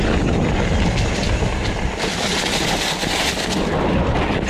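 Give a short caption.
Mountain bike rolling fast over a leaf-strewn dirt singletrack: tyres running over dirt and dry leaves while the chain and frame rattle continuously over the bumps, with wind rumbling on the microphone.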